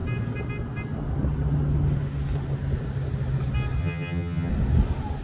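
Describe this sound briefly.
City street traffic: buses and cars running in slow traffic.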